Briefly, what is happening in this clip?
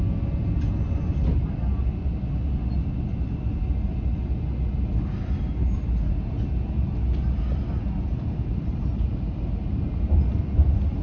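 An MTR Kwun Tong Line C-train, heard from inside a passenger car, pulling away and picking up speed.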